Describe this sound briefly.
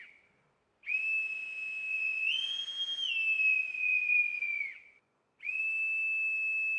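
Boatswain's call (bosun's pipe) piped by a navy sailor: long, shrill whistled notes, each held steady, stepping briefly up in pitch and falling away, about three full calls with short gaps between them. This is the pipe that comes before a shipboard announcement to all hands.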